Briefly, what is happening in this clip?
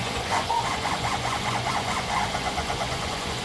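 Stepper motors of a Printrbot 3D printer converted to a Hypercube CoreXY frame, buzzing and whining as the print head darts back and forth at very high speed over the last layer. The sound has a fast rattling flutter, and brief higher-pitched chirps come now and then.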